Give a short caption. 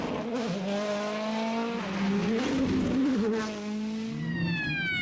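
Turbocharged four-cylinder rally cars at full attack on loose gravel and dirt, one after another. The engines rev high and drop repeatedly through gear changes, with gravel and stones spraying off the tyres.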